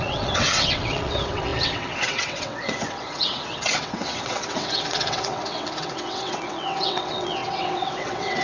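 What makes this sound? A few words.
spade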